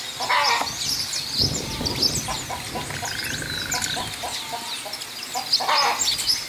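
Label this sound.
chicken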